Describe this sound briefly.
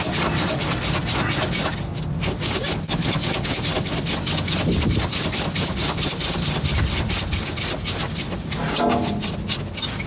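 A socket ratchet clicking in runs of fast, fine clicks, with metal rubbing and scraping, as the adjusting nuts on a Gravely garden tractor's clutch are turned to set the clutch gap. The clicking thins out after the first two thirds.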